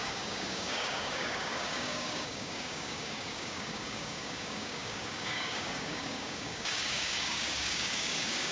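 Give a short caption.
Welded steel pipe mill running: a steady, loud mechanical din from the roll stands as the pipe feeds through, with a low hum that comes and goes.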